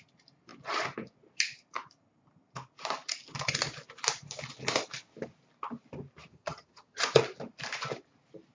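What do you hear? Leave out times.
Foil wrappers of Upper Deck Artifacts hockey card packs being torn open and crinkled by hand, with cards rustling as they are pulled out.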